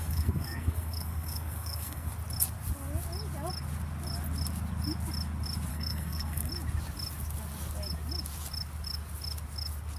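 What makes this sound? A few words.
insect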